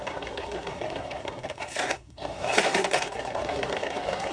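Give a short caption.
Kid Connection toy washing machine running its eco programme: the drum motor whirs steadily.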